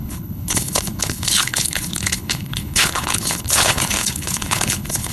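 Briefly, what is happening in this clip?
Foil trading-card pack wrapper being torn open and crinkled.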